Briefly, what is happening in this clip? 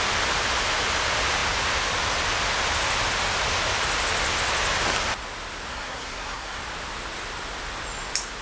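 Loud, steady rush of whitewater, like a mountain creek cascade.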